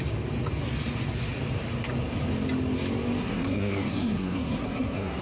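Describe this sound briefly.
Street-food stall ambience: a steady low rumble of passing traffic, with scattered clinks and taps of cooking utensils throughout.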